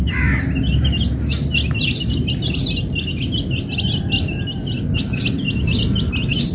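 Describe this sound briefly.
A flock of baby chicks peeping without pause, many short high cheeps overlapping.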